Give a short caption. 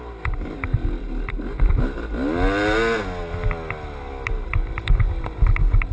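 GasGas dirt bike engine revving up and down again and again as it rides a rough trail. Frequent short knocks and rattles come from the bike crossing bumps.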